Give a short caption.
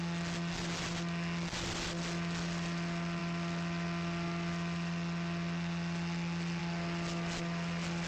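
RC paramotor's motor and propeller running steadily in flight.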